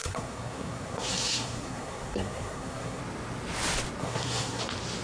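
Isolated foley-like clicks, taps and knocks with a few soft rustles, including a black high-heeled mule being pulled off a foot and dropped onto a wooden floor, and footstep-like taps. The sharpest click comes just after the middle, followed by several small ticks.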